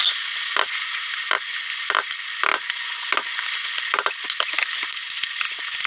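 Irregular light knocks and clicks, about a dozen, from cans of condensed soup being handled and emptied into a ceramic slow cooker.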